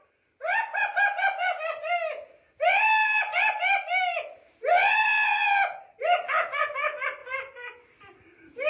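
A high-pitched voice alternates between quick cackling runs of laughter and long, drawn-out screams, in phrases a second or two long with short gaps between them.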